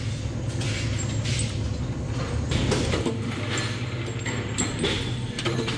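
Steady low hum of workshop machinery with irregular sharp metallic clanks from steel sprocket blanks being handled and loaded into a press.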